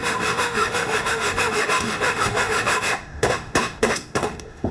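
Wire whisk stirring a milk-and-sugar mixture in a pot as it cooks down into sweetened condensed milk, the wires rubbing against the pan. Rapid, even strokes for about three seconds, then a few slower, separate strokes.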